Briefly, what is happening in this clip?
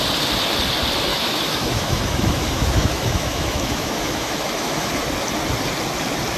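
Steady rush of flowing water.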